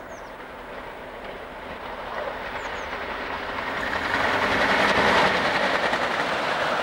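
A convoy of several coupled diesel locomotives approaching and running past on the main line, engines and wheels on the rails growing louder to a peak about two-thirds of the way through. The sound cuts off suddenly near the end.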